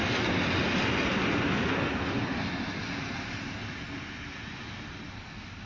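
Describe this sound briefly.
Freight train's hopper wagons rolling past on the rails at close range. The sound fades as the last wagons go by and the train moves away.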